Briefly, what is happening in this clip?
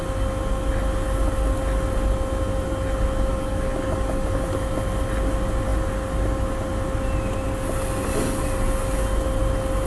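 Steady background noise: a low hum and an even hiss, with a faint steady mid-pitched tone running under it.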